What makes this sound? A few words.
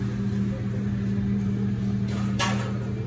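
hum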